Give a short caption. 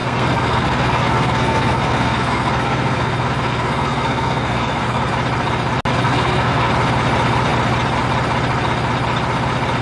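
Heavy truck engine idling steadily, swelling slightly a few times.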